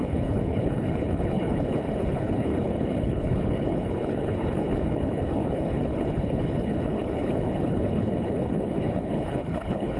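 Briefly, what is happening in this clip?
Steady, loud wind rush and rumble on a body-mounted camera's microphone as a mountain bike rolls fast down a paved road.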